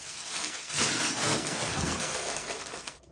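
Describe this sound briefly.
Rustling and crinkling of packaging being handled.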